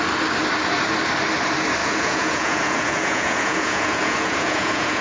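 Steady engine and machinery noise of a construction site, with a faint steady hum and no distinct knocks or changes.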